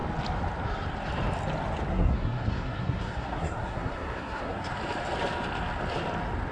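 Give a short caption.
Wind buffeting the microphone over water lapping at the rocks, while a spinning reel is cranked against a hooked snook.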